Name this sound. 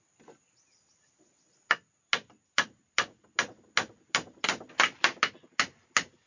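hammer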